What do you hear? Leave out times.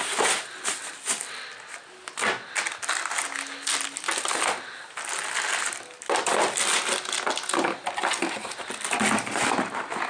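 Plastic packaging wrap and bags crinkling and rustling as a satellite receiver and its bagged remote are packed into their cardboard box.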